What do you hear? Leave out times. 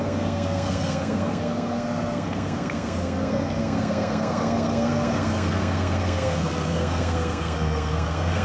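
Hydraulic excavator's diesel engine running steadily.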